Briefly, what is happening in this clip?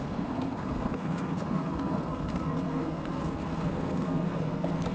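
Bicycle riding along a dirt forest trail, heard through a bike-mounted action camera: a steady rumble of tyres and wind with scattered clicks and rattles over bumps. It grows slightly louder as the bike picks up speed.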